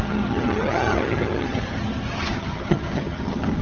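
Hyundai 18BT-9 battery-electric forklift driving across a snowy yard: a steady low electric hum over a low rumble that fades a little past two seconds in. A single sharp click comes just before three seconds.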